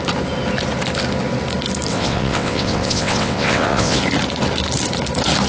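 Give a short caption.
Cardboard speaker box being opened by hand: the flap and lid scrape and rustle, with scattered sharp crackles and clicks.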